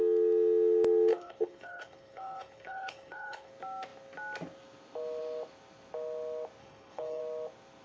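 Telephone line tones heard as the repaired Popeye novelty phone dials out. A steady dial tone stops about one and a half seconds in as a quick string of touch-tone (DTMF) digits is keyed on the phone's pad, showing it now dials in touch tone. About halfway through, a busy signal begins: a two-note beep pulsing on and off about once a second.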